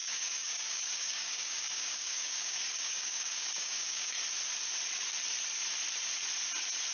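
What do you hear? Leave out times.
Cubed chicken frying in hot oil in a skillet, a steady sizzle.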